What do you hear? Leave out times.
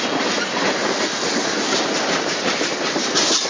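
Freight cars of a manifest train, mostly tank cars and a boxcar, rolling past close by, with steel wheels clicking over the rail joints.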